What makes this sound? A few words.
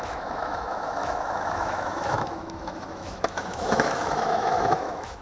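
skateboard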